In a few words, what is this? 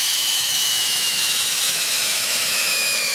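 drill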